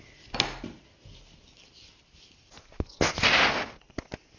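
Fabric pieces being handled and turned over by hand on a wooden table: a short rustle about half a second in, then a longer, louder rustle about two-thirds of the way through, with a few light taps.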